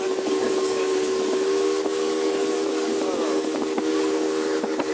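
Motorboat engine running steadily at cruising speed, a steady whine with a rushing hiss over it; the sound cuts off suddenly near the end.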